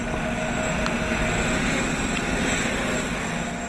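Home-built 550-size quadcopter's electric motors and 8x5 propellers buzzing in flight. The sound grows louder toward the middle, then eases off as the craft moves away.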